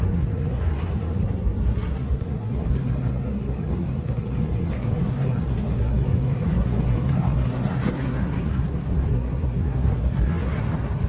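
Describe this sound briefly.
Outdoor harbour ambience dominated by wind rumbling on the microphone.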